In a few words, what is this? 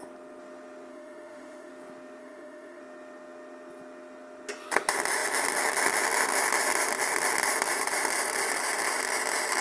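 welding arc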